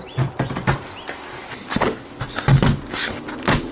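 Small hammer lightly tapping veneer pins into a wooden glazing batten, a handful of short, irregularly spaced taps, the loudest in the second half.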